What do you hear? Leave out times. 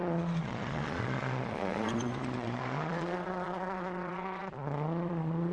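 Mitsubishi Lancer WRC rally cars' turbocharged 2.0-litre four-cylinder engines driven hard on a stage. The pitch climbs and drops back in steps at each gear change, again and again as the cars pass.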